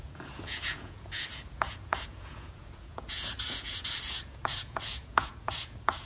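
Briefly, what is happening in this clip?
Sharpie permanent marker writing letters on a sheet of paper in many short strokes.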